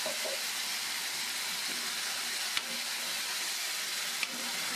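Ground chutney thinned with a little water sizzling steadily in a hot kadai over its tempering as it is stirred with a spoon. Two sharp clicks of the spoon against the pan, about three seconds in and again a second and a half later.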